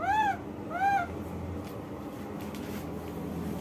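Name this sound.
monkey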